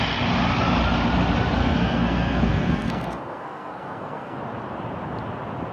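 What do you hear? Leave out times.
Twin turboprop engines of a de Havilland Dash 8-300 on final approach, loud and sweeping in tone as the aircraft passes close.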